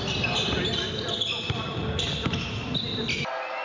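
Basketball being bounced on a gym floor amid voices and court noise, with several sharp thuds. The sound starts abruptly and cuts off suddenly a little after three seconds in.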